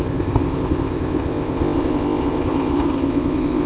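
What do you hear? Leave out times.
Single-cylinder four-stroke dual-sport motorcycle engine (Suzuki DR-Z400) running under way.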